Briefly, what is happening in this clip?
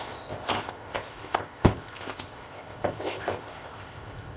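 Scattered clicks, knocks and scrapes of wire being pulled through a car's trunk lid and a small ratchet wrench being worked on a nut at a wiring connection.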